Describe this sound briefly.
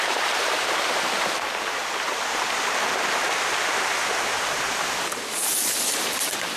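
Sea waves washing onto a shingle beach. The surge swells and fades.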